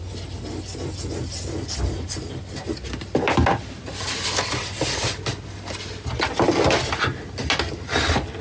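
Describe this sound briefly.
Cardstock being folded and pressed by hand against a wooden table: faint rubbing and handling of the card.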